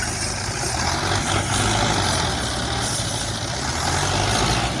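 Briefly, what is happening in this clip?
Belarus 510 tractor's diesel engine running under heavy load.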